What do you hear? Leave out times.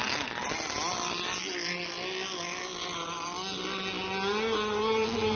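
Motorboat engine running on the water.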